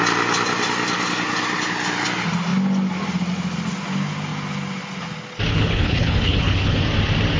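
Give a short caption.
Heavy diesel engine of a loaded dump truck working hard as it climbs out of an earth pit, with a deep steady note.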